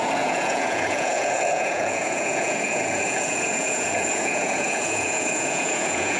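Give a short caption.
1/16-scale radio-controlled tanks running: a steady mechanical whine and rattle.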